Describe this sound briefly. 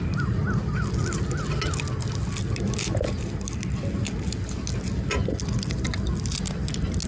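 Shell of a grilled giant river prawn crackling and snapping as it is peeled apart by hand: scattered sharp clicks over a steady low rumble.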